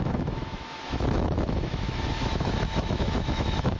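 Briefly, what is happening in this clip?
Radio-controlled hovercraft's electric ducted fans running.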